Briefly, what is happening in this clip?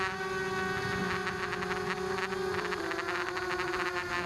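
Blade 200 QX quadcopter's motors and propellers whining, picked up by a camera mounted on the craft.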